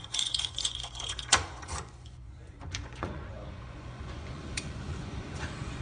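Keys jangling and a metal doorknob and latch clicking as an apartment door is unlocked and opened, with most of the clicks and jingling in the first two seconds and a few lighter clicks after.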